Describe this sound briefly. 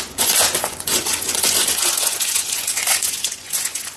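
Plastic packaging crinkling and rustling in irregular bursts as a diamond painting kit is handled and unwrapped.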